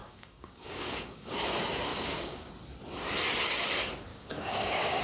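A person breathing heavily through the nose while working, three long breaths of about a second each that swell and fade.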